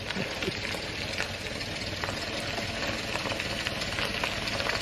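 Ford Model T's 2.9-litre four-cylinder side-valve engine running at low speed as the car approaches, tyres crunching on gravel, slowly getting louder.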